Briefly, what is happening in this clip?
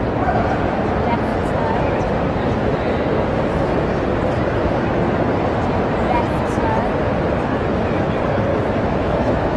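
A steady murmur of a large indoor crowd, with a few short dog yips and whines scattered through it.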